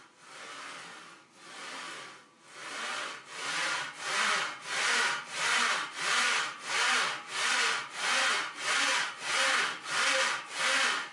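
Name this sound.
rasping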